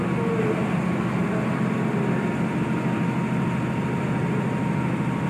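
Grain-cleaning machine with sieve decks running steadily, a constant mechanical hum, while it cleans finger millet (ragi).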